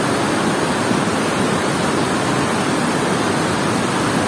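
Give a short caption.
Water pouring over a concrete dam spillway and churning in the fast river below: a steady, unbroken rush of water.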